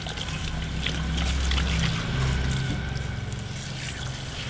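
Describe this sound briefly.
Handheld shower sprayer running water over wet hair into a shampoo basin: a steady spray and trickle with small splashes and ticks.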